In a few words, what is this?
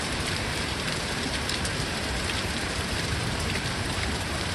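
rain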